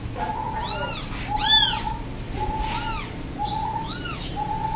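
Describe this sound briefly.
Kittens mewing: high, arching meows off and on.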